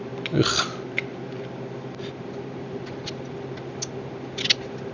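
A few scattered light metallic clicks of a spanner and screwdriver on a rocker-arm adjuster screw and locknut of a Triumph TR4 cylinder head, as the valve clearance is reset to ten thou with a feeler gauge. A brief rustle comes near the start, over a steady low hum.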